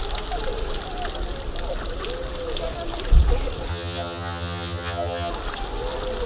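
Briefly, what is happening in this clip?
Garden fountain's jet spraying and water falling back over the stone tiers into its basin, a steady splashing hiss.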